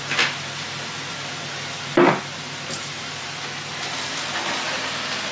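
A hand-held seasoning grinder gives one short grinding twist over the pan. About two seconds in, a single sharp knock is the loudest sound. Underneath, silver beet sizzles faintly as it sautés in the frying pan.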